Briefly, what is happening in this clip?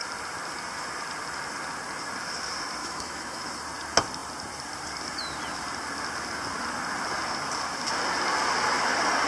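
Street traffic noise.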